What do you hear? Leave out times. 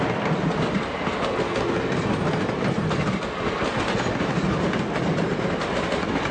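Train cars rolling along a railway, with a dense rumble and rapid clicking of wheels over rail joints.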